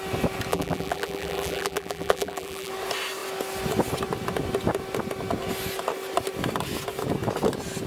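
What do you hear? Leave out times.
Vacuum cleaner running with a steady hum and rushing suction while a stiff paintbrush scrubs dirt loose inside a plastic air filter box, with many small scratches and clicks of grit going into the nozzle.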